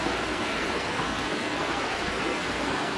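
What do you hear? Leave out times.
Shallow mountain stream running over rocks.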